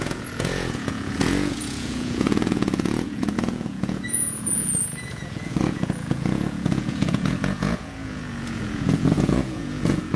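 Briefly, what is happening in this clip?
Vintage trial motorcycle engine being blipped: revs rising and dropping back several times, with scattered clicks and clatter.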